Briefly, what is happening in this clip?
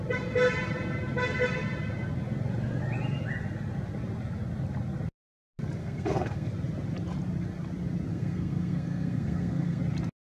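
Steady low drone of a motor vehicle engine running.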